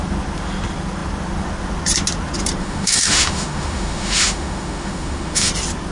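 Short, scattered crinkles and rustles as sliced boiled pork tongue is laid by hand into a foil-lined baking dish, the aluminium foil lining rustling under the fingers; the loudest comes about halfway through. A faint steady low hum lies underneath.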